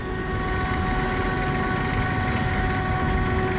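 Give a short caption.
Forage harvester chopping maize: loud, steady machine drone.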